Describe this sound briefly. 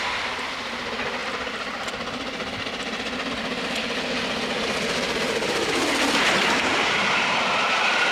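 Stanier Coronation Class Pacific steam locomotive 46233 Duchess of Sutherland and its train approaching at speed.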